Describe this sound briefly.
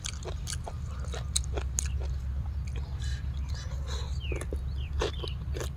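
A person chewing and crunching a mouthful of papaya salad and raw vegetables close to the microphone: irregular crisp crunches and mouth clicks over a steady low rumble.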